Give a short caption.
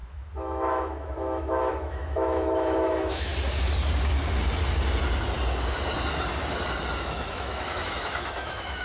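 Amtrak passenger train approaching: a low rumble builds slowly.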